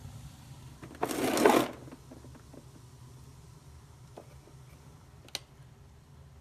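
Steady low hum of a gas-fired hydronic boiler running. About a second in there is a loud burst of noise lasting under a second, and later a few faint clicks.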